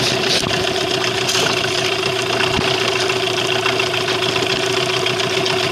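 Boat motor idling steadily with an even hum, with a couple of short sharp knocks, the loudest about two and a half seconds in.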